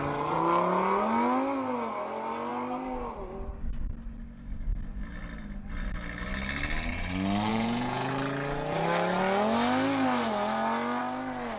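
Audi RS3's turbocharged five-cylinder engine accelerating hard down a drag strip, the pitch climbing and dropping back at each quick upshift. The run of shifts breaks off in a short lull about three and a half seconds in, then starts again.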